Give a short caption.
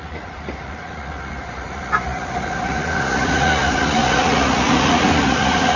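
Electric trains running past on the tracks below, one after another: the rumble of wheels on rail with steady humming tones.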